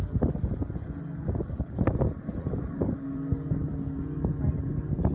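Distant jet ski engines running at speed, a steady low drone through the middle, partly buried under gusty wind buffeting the microphone.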